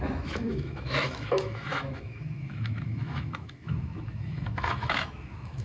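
Hands handling electrical cable and plastic wiring fittings on a board: scattered clicks, taps and rustles, the loudest clatter about four and a half seconds in, over a low steady hum.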